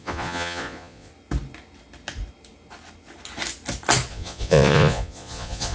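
Scissors cutting open the packing tape on a cardboard shipping box, with crinkling tape and cardboard handling: a series of uneven clicks and scrapes, loudest about four to five seconds in.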